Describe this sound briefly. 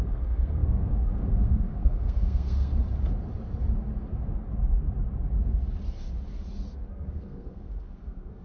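Car driving in city traffic, heard from inside.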